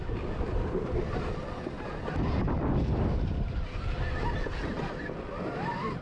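Wind buffeting the microphone of a helmet camera while a Stark VARG electric dirt bike rides a dirt trail. The electric motor's whine rises in pitch as it accelerates, a couple of times in the second half.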